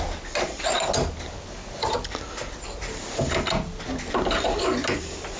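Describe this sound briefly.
Metal parts clicking and clanking against the jaws of a bench vise as a bolt is positioned and the vise handle is turned to clamp it.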